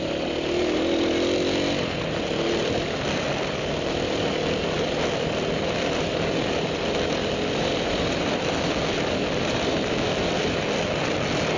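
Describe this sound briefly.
Honda CRF230 dirt bike's single-cylinder four-stroke engine running under way on a trail ride, its revs rising and falling with the throttle.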